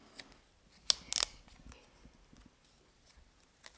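Clear protective plastic film being peeled off a new Apple AirPods charging case: a few sharp crackles and clicks, the loudest a pair about a second in.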